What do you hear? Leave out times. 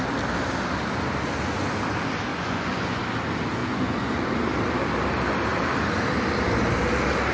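Street traffic: a steady hum of road vehicles going by, swelling several times as vehicles pass close.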